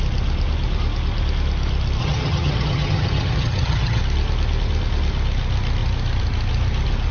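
A car engine running steadily, a low, even engine note with no revving.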